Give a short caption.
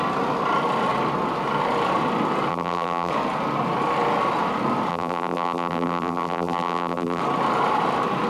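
Oreck Orbiter orbital floor machine running steadily, its motor giving a constant hum as the bonnet pad scrubs over carpet, with a few brief low thumps.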